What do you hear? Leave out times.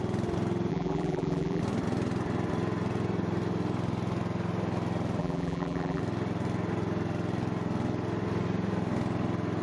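Ride-on mower's engine running steadily under way as it drives across grass, towing an engineless mower behind.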